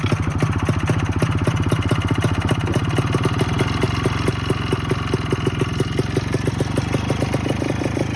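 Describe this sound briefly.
1987 Ski-Doo Citation 250 snowmobile's two-stroke engine being cranked in three short sputtering bursts.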